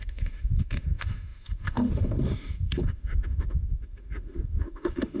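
Irregular clicks and knocks of a metal hand coffee grinder being handled and assembled, its top and crank handle being fitted on.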